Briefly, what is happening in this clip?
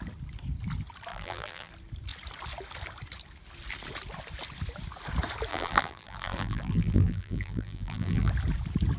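Outdoor wind noise on the microphone with rustling and a few sharp clicks.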